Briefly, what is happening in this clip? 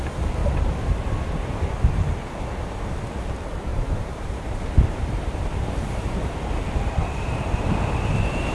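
Wind rushing and buffeting over an action camera's microphone from the airflow of a tandem paraglider in flight, rising and falling unevenly in gusts.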